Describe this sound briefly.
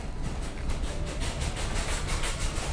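Rubbing and clicking handling noise on a handheld phone microphone over a steady low rumble of store ambience.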